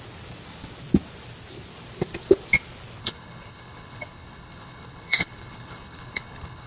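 Miniature metal fork and knife clicking and tapping against a small plate while cutting food: scattered light clicks, the loudest about five seconds in.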